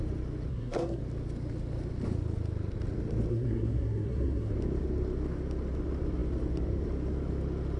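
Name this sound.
motorcycle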